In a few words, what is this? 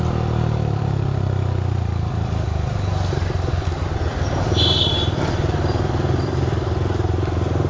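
motorcycle exhaust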